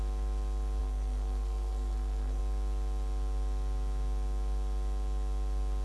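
Steady electrical mains hum, a low buzz with a ladder of evenly spaced overtones, unchanging throughout with no other sound.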